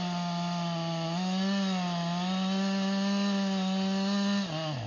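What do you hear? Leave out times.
Husqvarna 560 XP two-stroke chainsaw with an Oregon .325 ripping chain, running at full throttle and cutting wood, its pitch sagging and recovering as the chain takes load.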